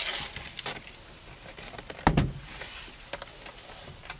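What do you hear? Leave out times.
Plastic retaining clips of a 2001 Honda Accord coupe's door trim panel snapping loose as the panel is pried off the door.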